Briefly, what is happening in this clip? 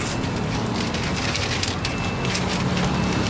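Steady sizzling from a flat-top griddle over busy street-stall background noise.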